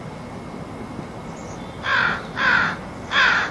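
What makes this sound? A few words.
crow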